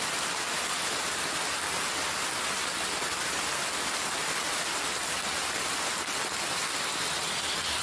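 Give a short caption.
Steady, even hiss of rain, used as the masking sound bed of a subliminal affirmation track.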